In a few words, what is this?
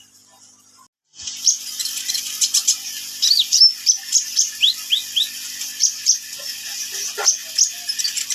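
sunbird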